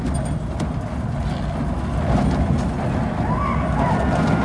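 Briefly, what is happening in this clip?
Steel coaster train rolling along the Arrow Pipeline prototype's tubular track, a steady low rumble. The train is coasting on its own momentum during a test run, with no chain lift.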